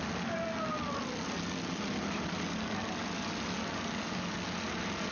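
Small engines of several garden tractors and riding lawn mowers running together in a steady mixed drone.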